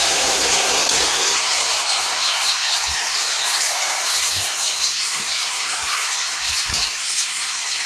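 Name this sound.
rain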